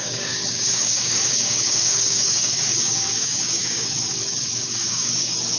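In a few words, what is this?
hissing breath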